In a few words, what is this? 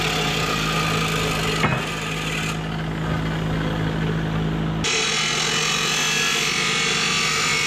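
chop saw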